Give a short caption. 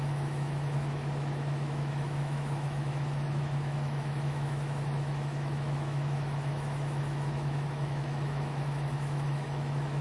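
Steady low hum of a small electric motor over a faint hiss, unchanging throughout, from the motorized turntable turning the tray.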